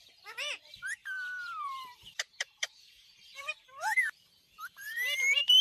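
Indian ringneck parakeets calling: short chirps, a long falling whistled call early on, and a longer rising call near the end, with sharp clicks in between.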